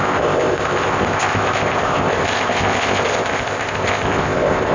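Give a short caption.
Wind rushing over the microphone of a moving sport motorcycle, with the bike's running engine and road noise underneath, a steady loud rush throughout.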